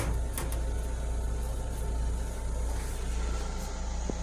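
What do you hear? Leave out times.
Long Island Rail Road M7 electric railcar running, heard from inside its small restroom: a steady low rumble with a constant whine, with two spells of clattering knocks.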